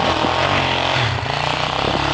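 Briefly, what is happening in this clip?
Sport quad ATV engine revving up and falling back again and again as it is ridden through snow, its pitch rising and dropping with the throttle.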